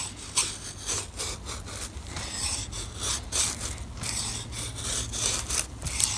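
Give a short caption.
A knife blade carving a stick of wood, peeling off long curled shavings.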